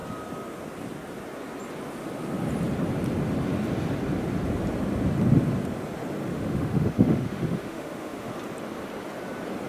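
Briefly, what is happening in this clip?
Blizzard wind blowing steadily, with irregular gusts buffeting the microphone in low booms.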